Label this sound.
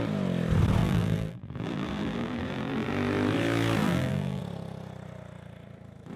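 go-kart engine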